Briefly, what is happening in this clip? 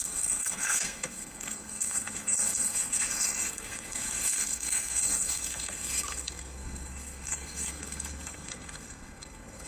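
Small clicks and knocks of a Cold Steel crossbow, modified to a 220 lb draw, being handled and loaded.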